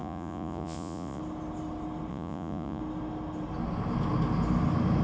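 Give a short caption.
DAF diesel engine of a Solaris Urbino 18 III articulated bus with a Voith automatic gearbox, running with a steady low rumble.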